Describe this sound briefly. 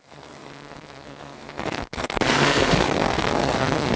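F450 quadcopter in flight, heard through its FPV link's audio.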